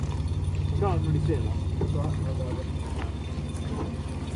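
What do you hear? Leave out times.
A vehicle's engine pulling under load as it tows a dead car out on a rope.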